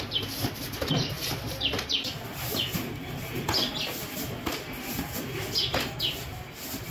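Flat corrugated cardboard box blanks being flipped and dropped onto a stack, with papery swishes and sharp slaps, the loudest about a second in. Birds chirp repeatedly with short high falling notes.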